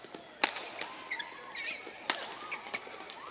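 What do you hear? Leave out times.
Badminton rally.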